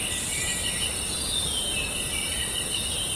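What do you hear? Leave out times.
Forest ambience: a steady high-pitched insect drone.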